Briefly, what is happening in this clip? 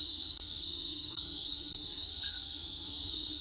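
Cicadas calling in a steady, unbroken high drone, with a faint low hum beneath.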